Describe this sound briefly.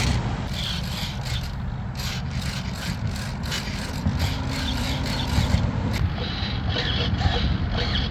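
Low wind rumble on the microphone, with intermittent rustling and scraping from handling.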